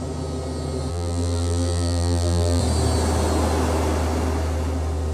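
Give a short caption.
Flying police car from a science-fiction film passing by.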